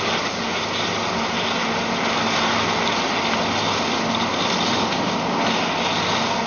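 Steady rushing wind noise on a camcorder microphone while moving down a ski slope, with a faint low hum underneath. It cuts off suddenly at the end.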